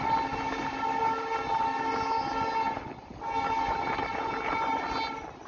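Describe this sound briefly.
The moving train's horn sounds in steady blasts.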